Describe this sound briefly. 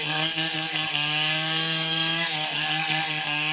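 Chainsaw running at full throttle while cutting through mahogany, its engine note held high and steady.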